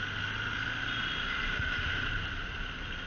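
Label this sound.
vehicle horn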